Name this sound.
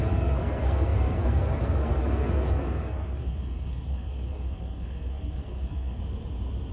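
insects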